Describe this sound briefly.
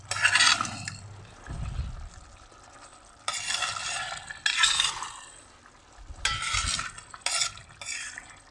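A spoon stirring and scraping through thick, simmering pork afritada in a metal pot.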